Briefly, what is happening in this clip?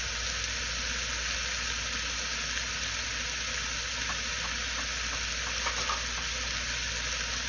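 Sprouts and cherry tomatoes sizzling steadily in oil in a frying pan.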